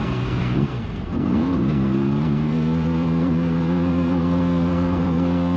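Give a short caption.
KTM EXC enduro motorcycle engine, heard from on board, revving up through the gears and backing off again several times as the bike accelerates and slows.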